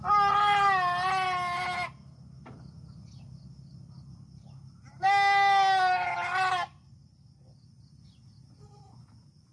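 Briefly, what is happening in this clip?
Goats bleating.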